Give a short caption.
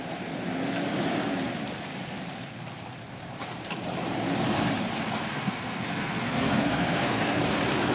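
Off-road 4x4 engines revving up and easing off again and again while the vehicles crawl through a deep mud track, with the wash of wheels churning mud and water.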